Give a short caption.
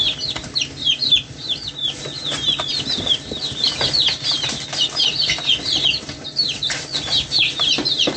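A flock of young chicks peeping continuously: many short, high calls that slide downward, overlapping without a break, with scattered soft clicks among them.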